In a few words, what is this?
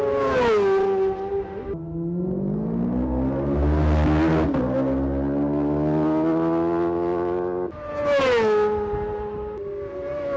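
motorcycle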